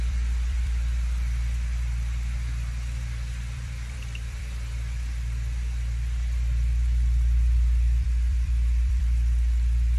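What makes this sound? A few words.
hum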